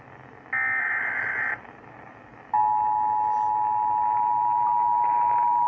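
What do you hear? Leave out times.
Emergency Alert System tones from an Eton American Red Cross radio's speaker.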